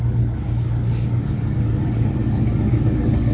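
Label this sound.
car engine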